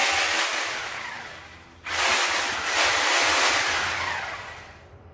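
Handheld corded rotary hammer drill run in two short bursts, each starting suddenly and dying away over about two seconds.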